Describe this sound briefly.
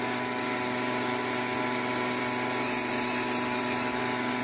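Meat-and-bone band saw running steadily, a constant motor hum with an even whine above it, as pieces of fish are fed through its blade and cut.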